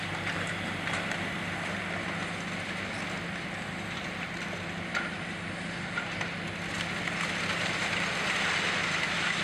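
High-reach demolition excavator's diesel engine running steadily under a constant hiss from the dust-suppression water spray, with a few small knocks.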